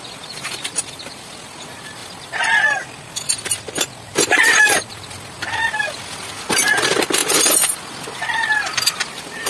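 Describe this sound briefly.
Chickens clucking in short repeated calls, with a few louder, harsher calls among them.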